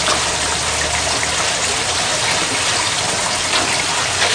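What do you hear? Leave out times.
Water from the pump splashing and trickling steadily into an aquaponics grow bed of lava rock, with a few clinks of rock being shifted by hand.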